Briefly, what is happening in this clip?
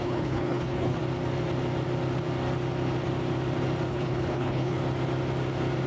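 Single-engine propeller aircraft's engine and propeller running steadily in cruise, heard from inside the cockpit.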